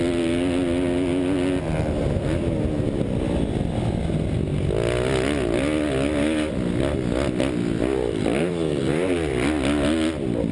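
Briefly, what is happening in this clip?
Pit bike's small single-cylinder engine revving under race throttle, its pitch climbing and falling with throttle and gear changes.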